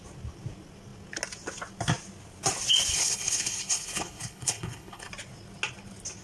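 Light clicks, taps and plastic rustling from handling a small plastic tub of candied cherries, with a short louder crinkle about two and a half seconds in.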